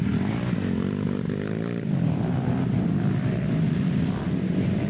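Motocross motorcycle engines running at high revs, their pitch rising and falling.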